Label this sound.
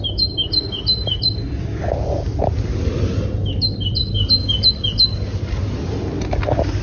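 bird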